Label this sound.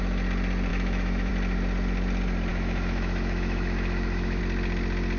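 tractor engine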